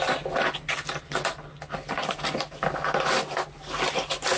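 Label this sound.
plastic wrapping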